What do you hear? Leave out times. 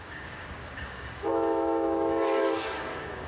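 Amtrak P42DC diesel locomotive sounding its horn in a string of blasts as it approaches, over a low engine rumble.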